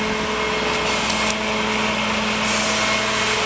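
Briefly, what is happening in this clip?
Volvo FM9 refuse truck's nine-litre six-cylinder diesel engine running steadily, with a steady whine over it and a few short hisses of air.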